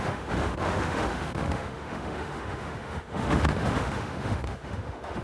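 Strong wind buffeting the microphone: a gusting rumble that swells and eases, loudest a little under three and a half seconds in.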